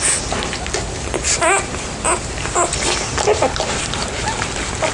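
Newborn puppies squeaking and whimpering as they nurse: several short, high, wavering squeaks, the loudest nearly two seconds in.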